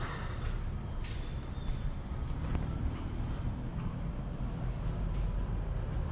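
Street traffic noise: a steady low rumble of passing road vehicles, with a few brief soft noises over it.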